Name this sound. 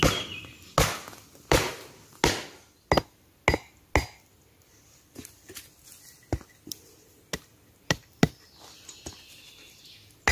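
wood chopping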